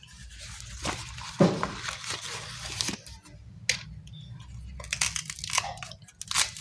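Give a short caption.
Banana leaf rustling and crinkling as it is folded by hand around fish paste, in an irregular run of crackles, scrapes and short clicks.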